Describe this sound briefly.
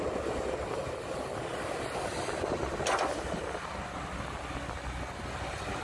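Cat 312B hydraulic excavator running under load as it swings and digs soil, its diesel engine and hydraulics making a steady drone.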